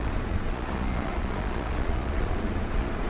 mori tower, skydeck, roppongi, tokyo - below skydeck
machinery and elevator
Tokyo, Japan, 16 November 2013, 19:55